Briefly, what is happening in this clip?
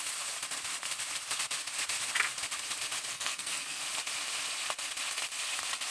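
Whole bilong-bilong (moonfish) frying in hot oil in a wok: a steady, dense sizzle full of rapid crackling and popping.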